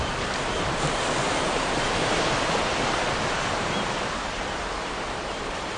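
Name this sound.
ocean surf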